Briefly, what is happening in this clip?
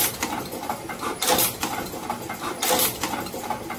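Automatic wire cutting, stripping and crimping machine running steadily through its cycles.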